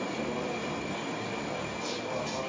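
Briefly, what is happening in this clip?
Steady bubbling and sizzling from a large kadai of hot oil deep-frying gulab jamun over its burner, with a couple of faint clicks.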